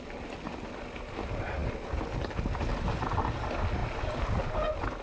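Mountain bike rattling down a rough, rocky trail: tyres rolling over rock with irregular knocks from the bike, and wind rushing over the microphone.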